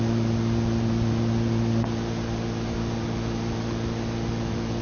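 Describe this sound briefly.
Steady electrical hum and hiss on the recording, with no speech.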